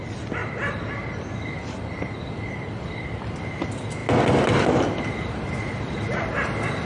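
A quick run of about five loud knocks on a door, about four seconds in, over faint steady cricket chirping.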